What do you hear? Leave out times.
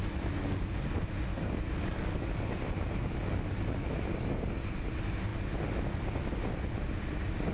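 Hexacopter's electric motors and propellers running steadily, heard close up through the on-board key chain camera's microphone, with a constant low hum and a thin high whine.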